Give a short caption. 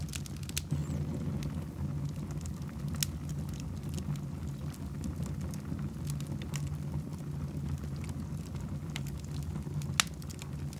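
Log fire in a fireplace crackling faintly: scattered sharp pops and snaps at irregular intervals.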